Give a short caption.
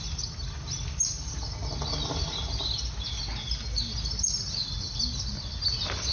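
Outdoor ambience of birds chirping and calling over a steady high-pitched background chorus.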